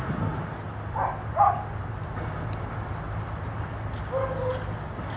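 Airliner jet engines running at taxi power at a distance, a steady low rumble. A few short, higher pitched calls sound over it about a second and a half and about four and a half seconds in.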